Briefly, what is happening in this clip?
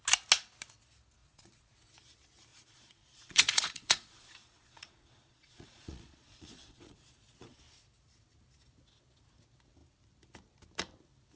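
Sharp clicks, snaps and short sliding rattles of a Smith & Wesson M&P Shield 9mm pistol being handled for field-stripping: the magazine worked in the grip and the slide and its controls moved by hand. The clicks come singly and in small clusters.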